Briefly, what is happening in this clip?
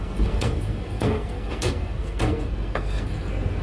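Heavy Chinese cleaver chopping roast meat on a thick wooden chopping block: sharp chops at uneven intervals with some clatter of meat and utensils.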